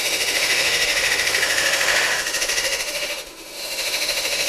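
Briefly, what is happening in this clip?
A lathe tool cutting into spinning basswood while hollowing a bowl: a steady scraping noise of shavings coming off.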